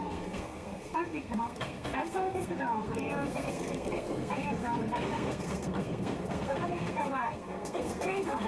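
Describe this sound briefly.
Jōsō Line diesel railcar running, heard from inside the carriage.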